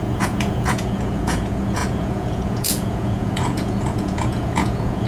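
Short, irregular scrapes of a tool scratching into watercolour paper to lift out highlights, with one louder stroke about two and a half seconds in.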